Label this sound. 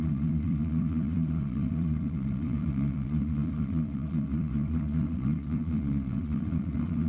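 car engine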